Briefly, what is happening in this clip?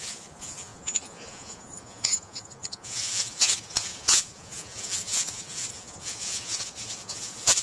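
Magnesium fire starter being scraped and struck over a pile of dry leaves and grass.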